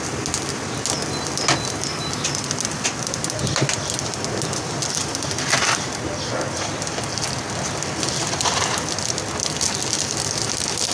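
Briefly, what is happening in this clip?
Meat-filled gözleme dough frying in a hot nonstick pan: a steady sizzle with scattered small crackles and a few sharper pops.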